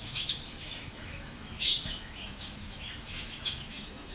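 Artline 500A whiteboard marker squeaking on a whiteboard as letters are written: short, high squeaks in irregular runs, with a pause partway through and a quick cluster near the end.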